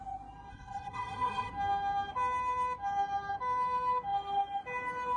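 Japanese ambulance two-tone "pee-po" siren, alternating between a high and a lower note about every half second. It dips in level about half a second in, then comes back strong, with a low vehicle rumble underneath.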